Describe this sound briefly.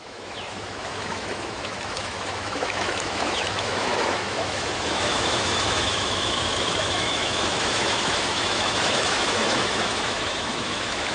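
Small waves lapping on calm harbour water. It starts as a steady wash.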